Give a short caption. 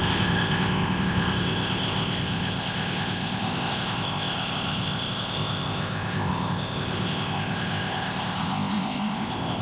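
Portable generator engine running steadily, mixed with the motor of a Harbor Freight dual-action polisher buffing car paint through an orange foam pad. The sound stays steady, with a low engine drone and a thin high whine.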